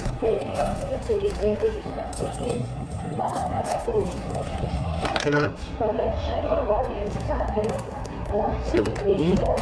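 Small metal coins clinking as they are picked from a palm and set down one by one on a wooden tabletop, with voices talking in the background.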